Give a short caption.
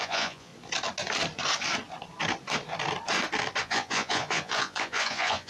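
Scissors cutting through brown paper pattern pieces: rapid snipping with the paper rustling, broken by a few short pauses.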